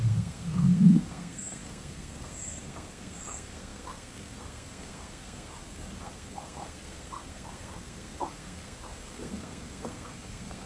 Frozen lake making sounds as it's freezing, some birds (woodpecker and something else) and a dog can be heard.